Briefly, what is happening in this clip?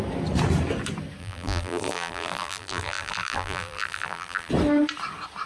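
Calico cat eating from a plastic bowl: repeated small crunches and chewing clicks.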